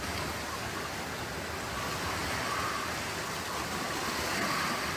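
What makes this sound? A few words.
waves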